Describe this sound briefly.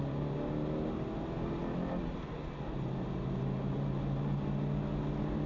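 Suzuki Carry minivan engine accelerating hard.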